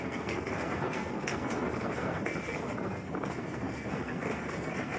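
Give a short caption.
A Sri Lanka Railways Class S13 diesel multiple unit running along the line, heard from an open door of the coach. It makes a steady loud rush of wind and running gear, with wheels clacking over rail joints throughout.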